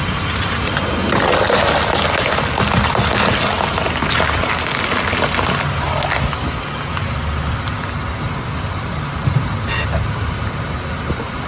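A car's tyre crushing crunchy objects: a quick run of sharp cracks and crackles for about two seconds soon after the start, then a few scattered clicks, over the low steady running of the car's engine.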